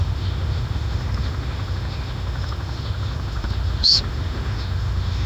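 Many small birds chirping in the background over a low, steady rumble of open air. About three and a half seconds in, a single short, sharp, high-pitched sound close by stands out as the loudest thing.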